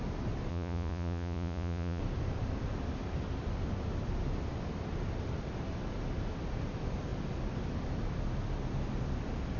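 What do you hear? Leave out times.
Steady rushing noise, like static, unchanging and heavier in the low end: a continuous noise track playing back in a multitrack audio mix.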